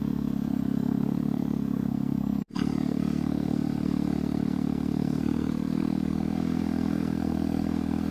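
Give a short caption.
A vehicle engine running steadily as a low drone that does not change in speed, with no revving.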